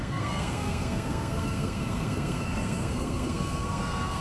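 Electric bike motor whining as it pulls away, its pitch rising in the first half second and then holding steady. Under it is the rumble of tyres on a gravel track.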